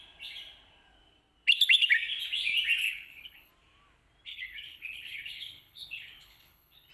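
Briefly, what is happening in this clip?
Red-whiskered bulbul singing.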